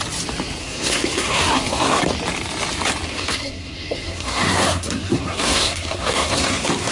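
Rustling and scattered light clicks from a handheld camera being handled, over a faint steady low hum.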